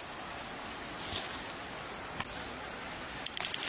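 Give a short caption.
Insects trilling in a steady, high-pitched drone, with intermittent rustling and crackling of dry leaves, twigs and branches as someone moves through undergrowth picking fruit.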